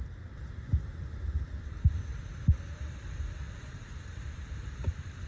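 Low rumble of wind on the microphone, with a few short low thumps, the loudest about two and a half seconds in.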